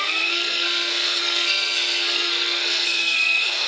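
DeWalt sliding compound miter saw running at full speed with a steady whine, its blade cutting through a 2x4.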